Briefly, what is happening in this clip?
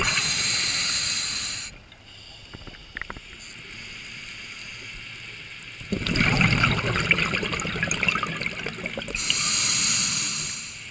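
Scuba diver breathing through a regulator underwater: short hissing inhalations alternate with longer bubbling exhalations, several breaths in a slow, even rhythm.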